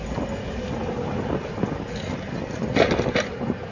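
Low steady rumble of a vehicle heard inside a car, with two short sharp clicks a little under half a second apart about three seconds in.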